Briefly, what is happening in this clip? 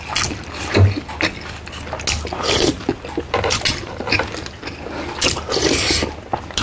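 Close-miked eating: wet chewing, lip smacks and slurps of boiled beef shank and tendon, with fingers pulling meat off the bones, in many short, irregular clicks.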